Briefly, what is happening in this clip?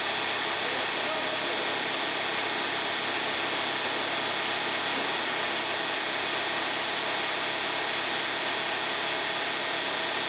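Kubota RTV-X1100C's three-cylinder diesel engine cold-starting.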